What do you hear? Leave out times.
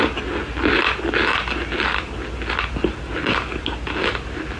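Raw cornstarch chunks being chewed close to the microphone.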